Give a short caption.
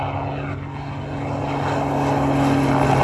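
A pack of race trucks' turbocharged diesel engines running hard past the track. Their drone swells and fades and shifts in pitch as the trucks come by, with two lulls before the next trucks arrive.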